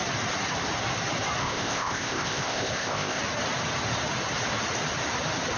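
A muddy flash flood surging down a waterfall river: a steady, unbroken rush of water.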